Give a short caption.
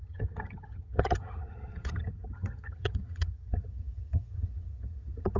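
Water noise around a camera: a steady low rumble with irregular splashes, clicks and knocks.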